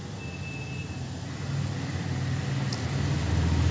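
Low steady background rumble that grows slowly louder, with a short faint high tone in the first second and a light click of knitting needles about three seconds in.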